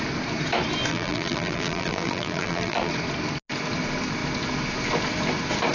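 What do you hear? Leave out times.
A steady hiss of the pot cooking on the stove, with a wooden spatula knocking and scraping against the aluminium pot as the chicken is stirred.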